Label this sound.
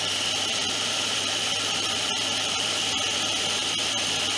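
blender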